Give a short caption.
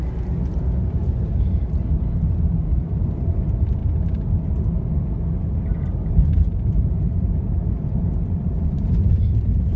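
Steady low rumble of a car driving, heard inside its cabin.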